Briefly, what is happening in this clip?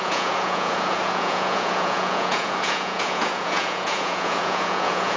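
A Metrolink train led by an EMD F59PH diesel locomotive pulling bilevel coaches past at close range, the locomotive's diesel running with a steady drone.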